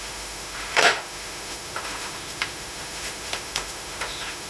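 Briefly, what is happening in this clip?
X-Shot Vigilante double-barrel over-under toy foam-dart blaster being worked and fired.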